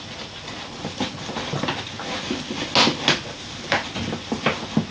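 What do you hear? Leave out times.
Lhasa Apso rummaging head-first inside a nearly empty dog food bag.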